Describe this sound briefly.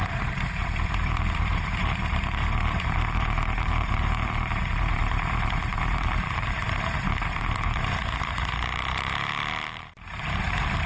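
Wind rushing over a motorcycle-mounted camera's microphone, with the motorcycle's engine running underneath as it rides along.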